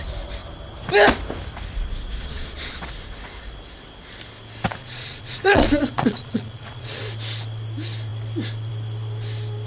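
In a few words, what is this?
cricket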